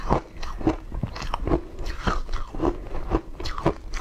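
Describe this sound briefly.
Mouthfuls of shaved ice dusted with matcha powder being bitten and chewed, a continuous run of crisp crunching crackles.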